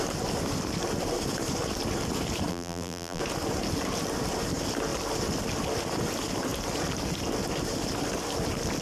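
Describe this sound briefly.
Water jets from an LG dishwasher's spray arms pelting the dishes, racks and the camera inside the tub mid-wash: a steady rushing spray with small droplet ticks scattered through it.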